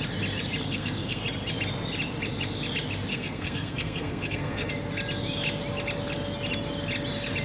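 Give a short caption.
Great spotted woodpecker nestlings begging from the nest hole.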